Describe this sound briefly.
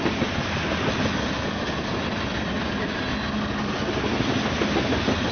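Loaded crude-oil tank cars of a freight train rolling past close by: a loud, steady rumble and clatter of steel wheels on the rails.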